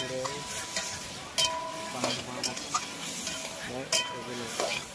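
Metal spatula scraping and knocking against a heavy metal kadai as pork pieces are stirred, sizzling and frying in the hot pan. The scrapes come about once a second over a steady sizzle.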